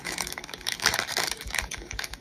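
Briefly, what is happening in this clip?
Plastic chip bag crinkling as it is handled and picked up.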